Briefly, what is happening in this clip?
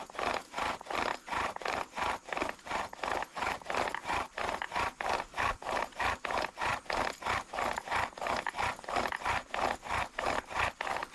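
Bow drill in use: the bow saws back and forth, spinning a wooden spindle that grinds against the fireboard to make an ember by friction. The strokes start slow and faint.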